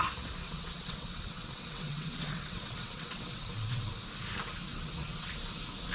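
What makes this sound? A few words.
bread breaking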